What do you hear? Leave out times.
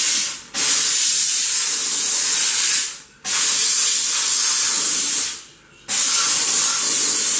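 Sauber Brilliance steam cleaner jetting steam.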